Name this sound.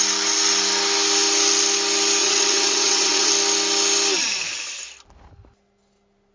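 belt grinder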